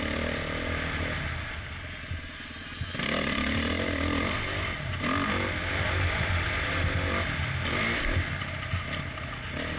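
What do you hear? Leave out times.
Motocross bike engine revving up and down as it is ridden hard around a track, swelling louder and falling back several times, with wind noise on the microphone and knocks from the bumps.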